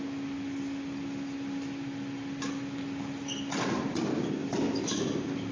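Badminton rackets striking a shuttlecock during a doubles rally. One faint hit comes about two and a half seconds in, then a fast exchange of four sharp hits about half a second apart, echoing in the hall, all over a steady low hum.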